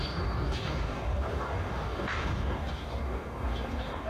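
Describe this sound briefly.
Low rumble of a departing electric local train receding down the line and slowly fading. Small birds chirp in short, quick calls over it.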